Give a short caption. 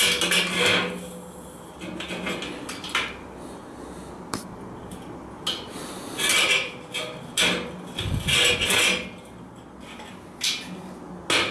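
White rubber mallet knocking a steel side beam down into the slots of a boltless shelving upright: repeated blows in bursts of several strikes, seating the beam in its slots.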